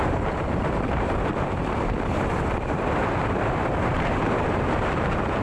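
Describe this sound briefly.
Wind buffeting the microphone of a moving motorbike, over the steady running of small motorbike engines.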